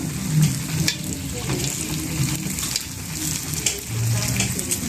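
Batter-coated Korean corn dogs deep-frying in hot oil: a steady sizzle with scattered crackling pops.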